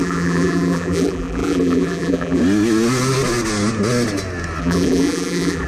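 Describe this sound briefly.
Freshly rebuilt Yamaha YZ250 two-stroke single-cylinder engine being ridden hard, revving up and down over and over as the throttle is worked along the trail.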